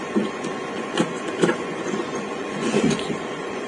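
Small screwdriver tightening a screw on a plastic panel-meter terminal block to clamp a wire, with a few faint clicks and scrapes.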